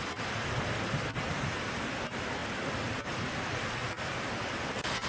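Steady rushing noise of seaside wind on the microphone, with an uneven low rumble from the gusts.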